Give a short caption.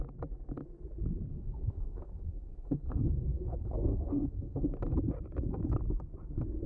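Muffled underwater water noise picked up through a GoPro's waterproof housing: a constant low rumble of moving water.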